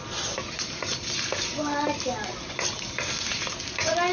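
Garlic sizzling in hot oil in a wok, stirred with a wooden spatula that scrapes and knocks against the pan many times.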